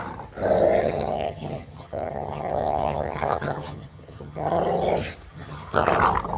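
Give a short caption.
American bully dogs growling over and over as they tug on a rope toy between them, in play.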